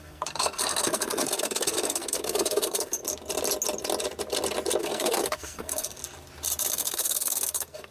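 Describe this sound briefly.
Hand work on a wooden vise, with clicks and scraping, rubbing noise from its steel screw and handle being turned.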